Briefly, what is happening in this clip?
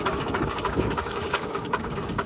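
A fishing boat's engine running steadily while the boat is under way.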